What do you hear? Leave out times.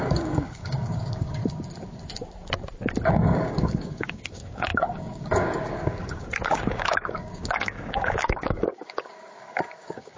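Sea water gurgling and sloshing around the camera during a spearfishing dive, in irregular surges with many sharp clicks and knocks.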